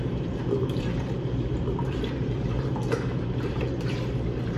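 Milk pouring in a steady stream from a carton into a blender jar.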